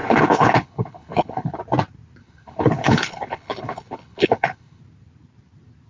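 Small plastic toy pieces clicking and rustling as a hand rummages through a clear plastic storage bin. There are scattered light clicks, with a short louder rustle near the start and another about two and a half seconds in.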